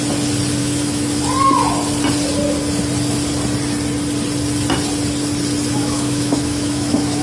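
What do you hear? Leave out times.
Prawns sizzling steadily in shallow oil in a nonstick pan, with a spatula scraping and tapping the pan now and then as they are turned.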